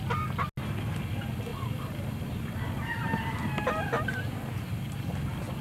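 Chickens clucking, with a rooster crowing about halfway through, over a steady low background noise.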